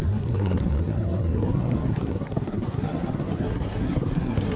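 Loud, steady wind rushing and buffeting over the microphone during a skydiving freefall, a dense low rumble with no engine tone.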